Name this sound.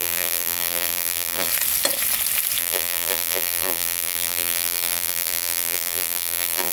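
frying food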